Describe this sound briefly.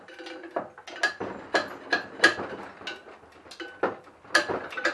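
Metal tools clanking and clinking against a small engine as parts are worked off it.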